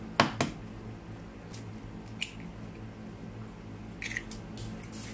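Kitchen handling sounds as beaten egg is added to a bowl of meat and spring onions: two sharp knocks of the container and utensils about half a second in, then faint scattered clicks, a few more near the end.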